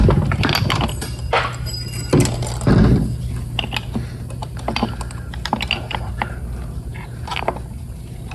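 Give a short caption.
Irregular light clicks and knocks of small metal transmission parts being handled and set down while a Ford 4R70W transmission is taken apart by hand.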